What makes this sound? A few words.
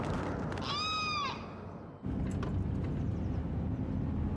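bird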